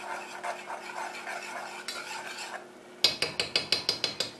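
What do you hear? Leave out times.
A metal spoon scrapes and stirs minced garlic into melted butter in a metal pot.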